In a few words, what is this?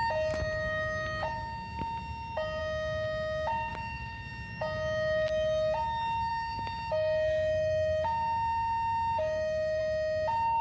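crossing alarm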